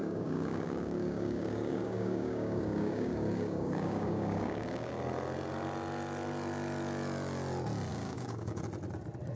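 Motorcycle engine running at steady revs, then revving up and back down in one long arching rise about four and a half seconds in, before dropping away near the end.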